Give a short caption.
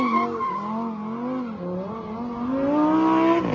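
Cars doing donuts and a burnout: an engine revving up and down again and again over squealing tires.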